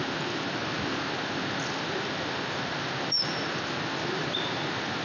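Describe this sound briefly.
Common kingfisher calling.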